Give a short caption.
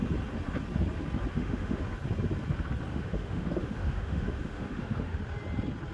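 A car driving slowly: steady low road and engine rumble, with wind buffeting the microphone.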